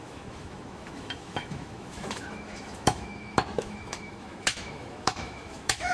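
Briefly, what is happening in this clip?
Heavy butcher's knife chopping through a goat carcass on a tree-stump block: a dozen or so sharp strikes at uneven intervals.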